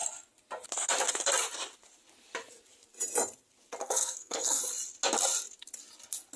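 Wooden spoon stirring and scraping whole cloves and black peppercorns as they dry-toast in a small enamel pan, in short irregular strokes with the spices rattling against the metal.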